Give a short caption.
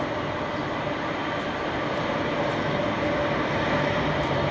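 Boeing 747-400 freighter's four jet engines running at low power as it taxis past.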